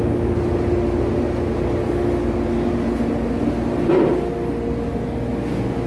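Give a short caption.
Montgomery KONE elevator car travelling.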